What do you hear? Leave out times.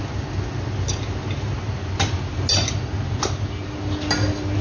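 A metal fork clinking and scraping against a ceramic plate as bread slices are pressed into beaten egg and milk, in scattered sharp taps.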